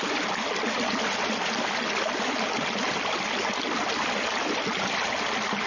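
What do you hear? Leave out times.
Water rushing steadily down a concrete channel and splashing through a small water wheel built from a tyre.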